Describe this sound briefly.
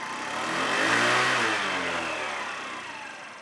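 Honda Giorno AF70 scooter's 50cc four-stroke single idling steadily.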